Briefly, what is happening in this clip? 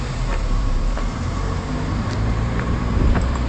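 Cars driving slowly past on a nearby road: engine hum and tyre noise, swelling as each passes, one car after another.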